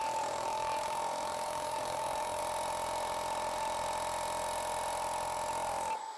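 DeWalt SDS Max rotary hammer drilling a 5/8-inch hole into concrete: a steady motor whine over rapid hammering as the bit goes in easily under the tool's own weight. It stops about six seconds in and winds down.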